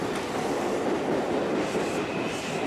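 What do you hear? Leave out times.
Seibu 001 series Laview electric train running into the platform.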